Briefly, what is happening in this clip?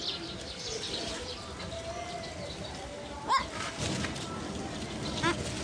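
Goat bleating.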